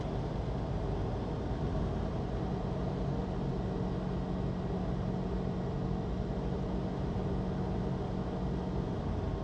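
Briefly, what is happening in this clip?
SportCruiser's Rotax 912 four-cylinder engine and propeller running at low power, heard from inside the cockpit with wind noise, through the landing flare, touchdown and rollout.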